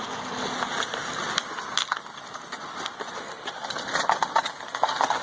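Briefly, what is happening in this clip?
A heavily loaded plastic trash can being shoved and dragged across rough asphalt: a gritty scraping full of small knocks and clicks, coming in uneven spurts.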